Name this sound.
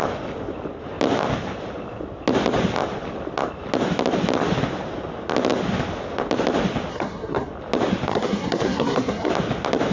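fireworks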